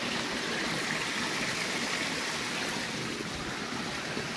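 Small woodland stream running with a steady rush of water.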